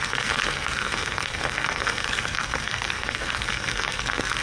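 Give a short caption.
Steady sizzling and crackling from sliced onions laid over hot stones in a cast-iron cauldron on a fire-heated hearth.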